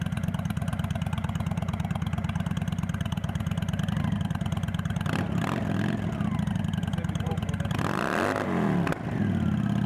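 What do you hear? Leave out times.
Honda Black Widow 750's V-twin engine idling through a Cobra aftermarket exhaust.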